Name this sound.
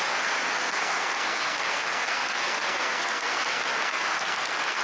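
audience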